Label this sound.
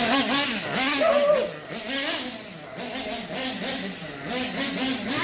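nitro RC car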